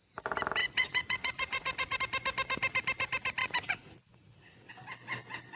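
Woodpecker calling: a long, rapid series of ringing notes, about eight a second, lasting some three and a half seconds. After a short pause a second series starts faintly and grows louder near the end.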